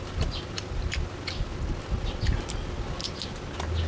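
Eating cooked crab by hand: a scattered string of small, sharp cracks and clicks as the shell is broken apart and the meat is chewed. A low hum underneath grows louder near the end.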